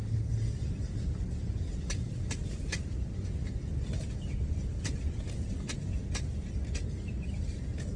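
Tall grass and weed stems being pulled and snapped by hand: scattered sharp snaps and crackles from about one and a half seconds in, over a steady low rumble.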